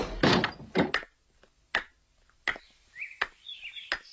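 A door clattering open, then slow, evenly paced footsteps, about one step every three quarters of a second, with faint bird chirps between them.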